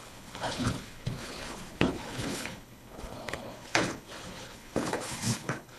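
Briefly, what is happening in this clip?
Double H combat jump boots stomping and crushing a plastic microwave cup on a tile floor: cracking crunches and heavy boot impacts.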